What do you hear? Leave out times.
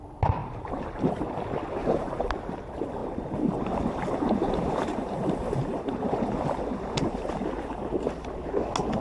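Shotgun shots at ducks.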